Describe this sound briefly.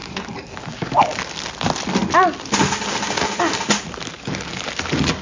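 Clear plastic bag crinkling and crackling as it is squeezed and pulled open by hand.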